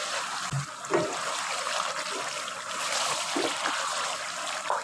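Mutton frying in ghee in a wok, sizzling steadily as a wooden spoon stirs it, with a few light knocks of the spoon against the pan. The yogurt's water has cooked off, so the meat is now frying in the fat.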